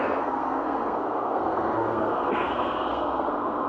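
Traffic passing on a wet road: tyre hiss and spray that swells at the start and slowly fades, with a short click about two and a half seconds in.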